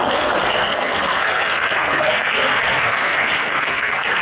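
Audience applauding, building up right at the start, holding steady, then thinning out near the end.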